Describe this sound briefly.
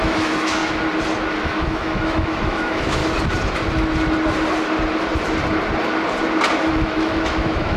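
Jet airliner engines: a steady drone with a held tone as a Japan Airlines Airbus A350 climbs away after takeoff.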